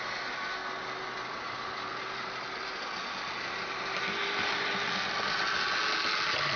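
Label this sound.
model train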